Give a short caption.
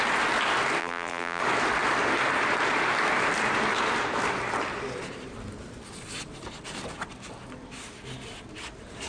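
Audience applauding.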